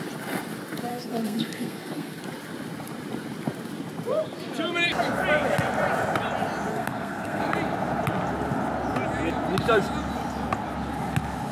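Footballs being kicked and caught in goalkeeper training: from about halfway through, sharp single thuds come roughly once a second over a steady low hum. Before that there is only open-air training ambience with faint chatter of players.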